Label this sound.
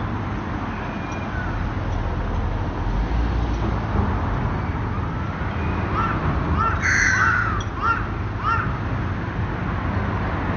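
crow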